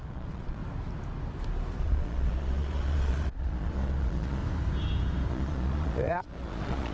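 Street traffic: a steady low rumble of road vehicles, heavier from about one and a half seconds in, with a brief voice near the end.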